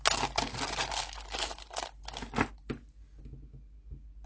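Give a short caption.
Small plastic packaging bags being torn open and crinkled by hand.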